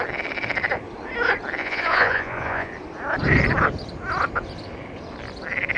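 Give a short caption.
Frogs croaking their mating calls.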